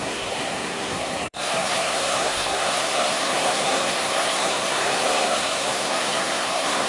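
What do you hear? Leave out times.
Steady rush of a tall mountain waterfall and the shallow, rocky stream it feeds, with water splashing over stones.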